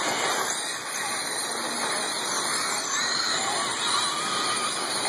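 Radio-controlled race cars running on a dirt oval: a steady haze of motor noise with thin, high whines that rise and fall as the cars pass.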